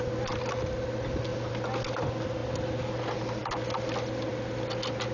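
Light clicks and knocks from the parts of a folding kayak's frame being fitted together by hand, irregular and a second or so apart, the sharpest around three and a half seconds in and near the end, over a steady low hum.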